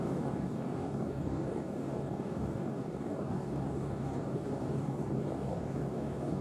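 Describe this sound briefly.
Helicopter in flight, heard from inside the cabin: the engine and rotors run with a loud, steady drone and a low hum.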